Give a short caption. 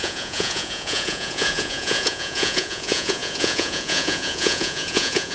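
Small ride-on live steam locomotive running along the track, its exhaust beating in a quick, regular rhythm over a steady high tone.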